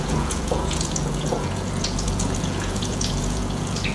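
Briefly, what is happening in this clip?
Batter-coated suzhiyam (sweet tapioca-filled dumplings) deep-frying in hot oil: a steady crackling sizzle with many scattered small pops.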